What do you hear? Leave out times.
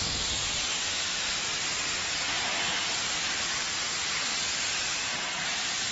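Steam hissing loudly at close range from the LNER A4 Pacific locomotive Sir Nigel Gresley as its cylinder drain cocks blow off.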